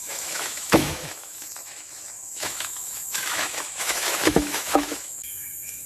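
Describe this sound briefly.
Forest insects buzzing steadily, with scattered knocks, rustles and strokes from hand-saw and shelter-building work among dry leaves and branches.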